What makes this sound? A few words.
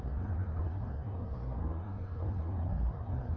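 vehicle engine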